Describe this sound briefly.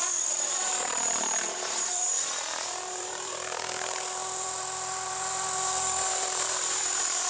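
Electric Align T-Rex 500 RC helicopter with a single counterweighted main rotor blade, flying aerobatics. The motor and rotor whine sweeps up and down in pitch as it manoeuvres, over a steady high-pitched whine.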